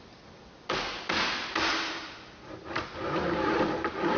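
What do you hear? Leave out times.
Clicks and knocks of the laser-cut plywood roller carriage being handled on the press's metal rails.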